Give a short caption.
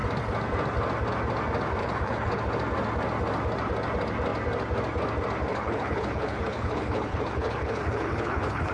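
Arrow natural gas engine driving a pumpjack, running steadily with a rapid, even exhaust beat.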